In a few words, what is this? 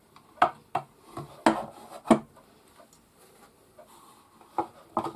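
wooden drawer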